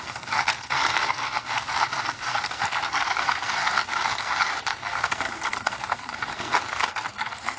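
Plastic wheels of a toy police motorbike rolling over rough concrete as it is pushed by hand, a steady rattling scrape full of fine clicks.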